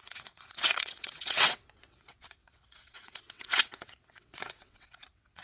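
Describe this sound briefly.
A foil Match Attax trading-card pack being torn open and crinkled by hand.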